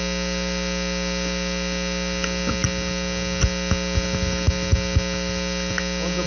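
Steady electrical mains hum from the PA system, with a run of sharp low thumps and knocks from about two and a half to four and a half seconds in as a microphone is pulled from its stand and handled.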